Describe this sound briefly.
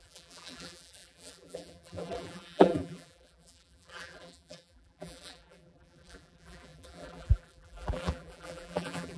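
Eurasier puppies playing with plush toys on a hard floor: quiet scuffling paws, rustling fabric and scattered light knocks.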